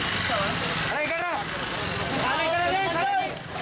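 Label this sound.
voices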